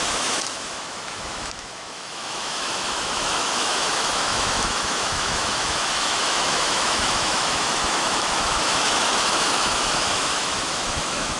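Ocean surf breaking and washing up the shore, a steady rushing that swells about two-thirds of the way through, with wind buffeting the microphone.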